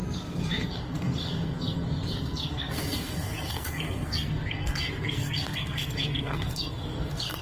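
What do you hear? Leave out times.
Small birds chirping: many short, quick chirps in rapid runs, over a steady low rumble.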